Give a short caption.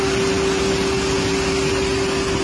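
Handheld electric clippers running with a steady buzz while being worked over a cow's tail.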